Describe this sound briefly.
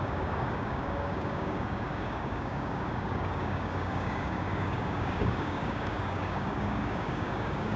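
Steady parking-lot traffic noise, with cars driving past.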